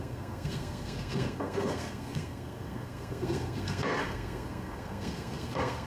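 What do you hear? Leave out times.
Kitchen knife slicing an orange into rounds on a cutting board: about six separate knocks of the blade through the fruit onto the board.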